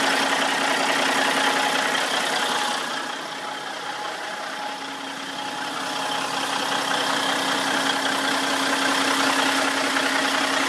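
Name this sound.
diesel engine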